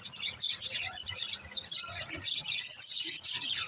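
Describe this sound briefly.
Several budgerigars chattering and warbling without pause, many short high chirps overlapping.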